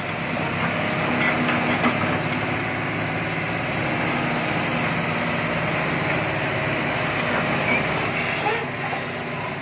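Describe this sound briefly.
Hydraulic crawler excavator's diesel engine running steadily under load while the boom swings the raised bucket.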